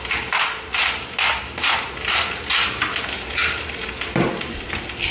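Seasoning being shaken out over eggs in a frying pan: a run of short shakes, about two a second, with one sharper knock about four and a half seconds in.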